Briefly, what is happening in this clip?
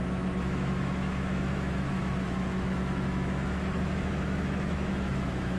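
A Valtra T174D tractor's six-cylinder diesel engine runs steadily under load as it pushes an articulated snow plough through deep snow, heard from on board. A faint wavering whine sits above the engine note.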